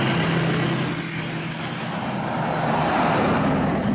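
Lifted pickup trucks on oversized wheels rolling slowly past in traffic, engines running steadily, with a thin high-pitched whine over them.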